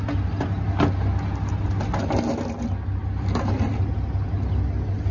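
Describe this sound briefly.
Pickup truck engine idling as the truck reverses slowly, a steady low rumble, with a few light clicks and knocks.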